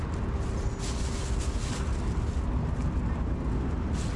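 Boat's outboard motor idling, a steady low rumble.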